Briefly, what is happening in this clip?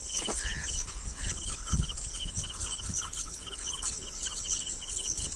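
Open-field ambience.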